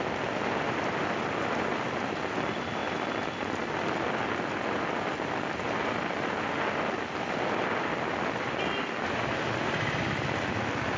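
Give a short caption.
Heavy rain pouring steadily onto a paved road, a dense, even hiss of drops splashing on the surface.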